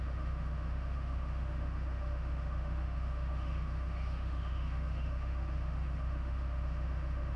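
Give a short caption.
Telehandler's diesel engine running steadily at low revs while its boom lifts a roof truss.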